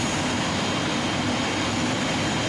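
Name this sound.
jet engine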